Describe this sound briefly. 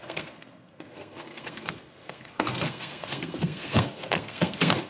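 A boxed dog playpen kit being unpacked: cardboard and packing wrap rustling and scraping, with irregular knocks and thunks as the stacked pen panels are shifted and lifted.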